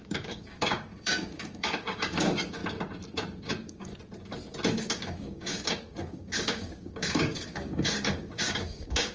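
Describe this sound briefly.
Ratchet wrench clicking in quick runs as bolts on a Speed Queen washer's brake assembly are turned, with a few louder metal knocks among the clicks.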